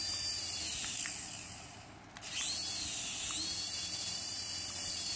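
Toy RC helicopter's small electric rotor motors whining as the rotors spin up, fading out a little past one and a half seconds in, then spinning up again and running steadily before slowing near the end.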